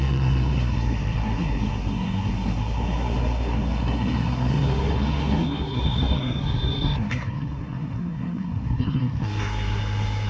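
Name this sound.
vehicle engine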